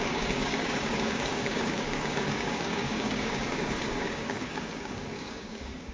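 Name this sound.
applause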